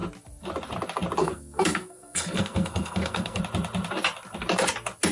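Juki PLC-2710-7 post-bed walking-foot sewing machine stitching a leather label onto a cap in two short runs, a quick, even clatter of needle strokes with its servo motor almost silent. A few sharp clicks come between and after the runs.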